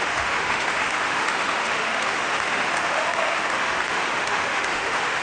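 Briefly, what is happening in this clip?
A large audience applauding in a big concert hall: dense, steady clapping that keeps on without letting up.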